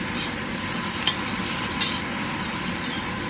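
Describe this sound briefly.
Vegetables and mushrooms sizzling in a hot wok, with a spatula scraping and clinking against the pan as they are stir-fried.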